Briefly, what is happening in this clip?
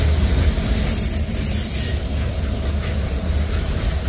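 Norfolk Southern diesel locomotive's air horn blowing for a road crossing: two short blasts.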